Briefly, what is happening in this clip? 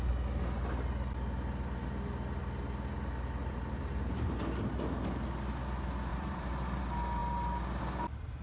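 A large engine, likely machinery at the road-construction site, runs steadily with a low hum.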